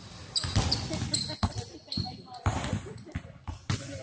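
Basketballs bouncing on an indoor gym court: irregular sharp thuds roughly a second apart, ringing in the hall, with brief high squeaks between them.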